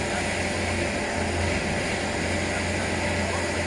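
A crane's engine running steadily with a low, even hum while it lowers a 30-ton steel barge into the water.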